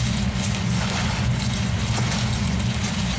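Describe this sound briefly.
Gloved hands tossing a shredded-vegetable salad in a stainless steel bowl: a steady wet rustling and crackling of the vegetables and plastic gloves, with a few sharp clicks scattered through, over a steady low hum.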